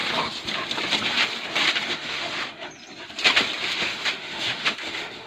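Dogs scuffling and scrabbling over dry leaves and gravel as they bite and tug at a caught animal: irregular rustles and scrapes, with a short lull about two and a half seconds in.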